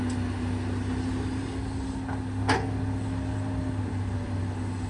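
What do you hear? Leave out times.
Diesel engine of a Komatsu PC200 hydraulic excavator running steadily.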